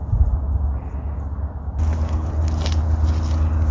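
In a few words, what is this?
cat eating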